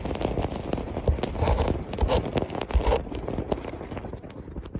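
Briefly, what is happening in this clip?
Camera microphone dunked in shallow river water. Muffled water sloshing with irregular knocks and thumps.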